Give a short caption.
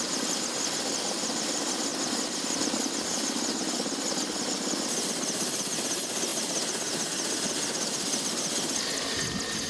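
Mi-17 helicopter running: steady turbine whine and rotor noise, changing abruptly in tone and balance several times.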